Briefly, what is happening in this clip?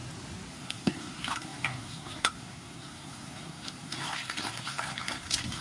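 Water sloshing, splashing and dripping in an aluminium basin as whole cuttlefish are washed and squeezed by hand, in irregular bursts.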